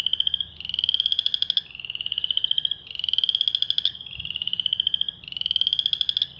Greentree Pond Spring Peeper, Kirkwood, Missouri, USA - Greentree Pond Spring Peeper
A boisterous spring peeper (chorus frog) in a seasonal pond in Greentree Park.